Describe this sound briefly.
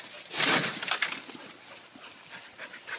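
Two terriers, a Lakeland Terrier puppy and a Soft Coated Wheaten Terrier, play-fighting: panting.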